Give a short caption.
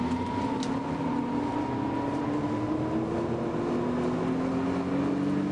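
BMW Z3 2.8's 2.8-litre straight-six engine heard from inside the cabin, pulling hard on track. Its pitch climbs under acceleration and falls on lift-off.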